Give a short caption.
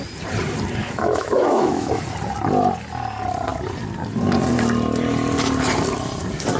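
A pride of lions growling as they feed together on a zebra carcass.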